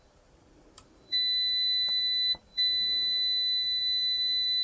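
GVDA GD128PLUS multimeter's buzzer sounding a steady, high-pitched continuity beep as the probes close across a near-zero resistance reading about 1.2 ohms. It starts just after a small click about a second in and breaks off once, very briefly, partway through.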